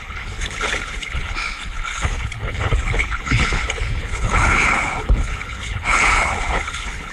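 Paddling a plastic kayak through weedy pond water: hand and paddle strokes splashing and swishing, with a stronger splash every second or so.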